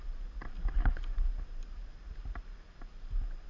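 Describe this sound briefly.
Footsteps on a forest path and the rattle of a mountain bike being pushed alongside, with irregular knocks and clicks over a steady low rumble of wind and handling noise on the helmet camera.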